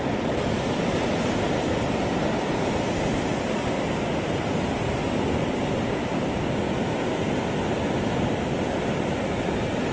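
Steady wash of surf breaking on a beach, an even noise with no distinct events.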